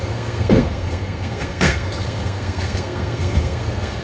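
Two sharp knocks on a hard surface about a second apart, over a steady low hum.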